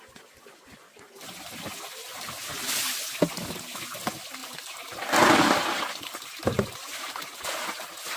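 Water poured from a plastic scoop splashing into plastic basins, with hands swishing and rattling snails in a basin of water. It starts after about a second and a half, with the loudest pour and splash about halfway through and a few sharp clacks of shells.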